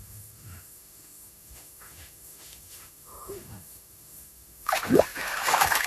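Water splashing loudly as a masked diver comes up out of the water beside a small boat and grabs its edge. It starts about four and a half seconds in, after a quiet stretch.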